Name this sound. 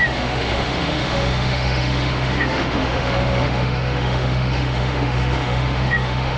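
excavator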